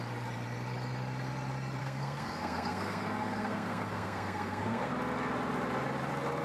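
Yamaha outboard motor on a bass boat running under throttle, pushing the hull up onto its trailer. The engine note holds steady, then shifts in pitch about two seconds in and again past four seconds in as the throttle changes.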